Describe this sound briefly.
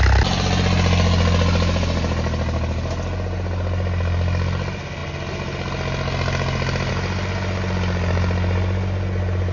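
John Deere tractor's diesel engine running under load while pulling a tine cultivator through ploughed soil. The engine note is steady.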